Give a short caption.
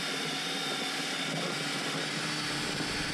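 DeWalt 18V XR cordless drill running at a steady speed with a paddle mixer, churning soaked paper pulp in a plastic bucket.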